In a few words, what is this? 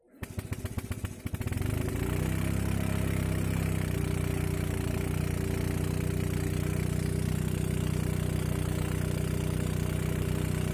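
engine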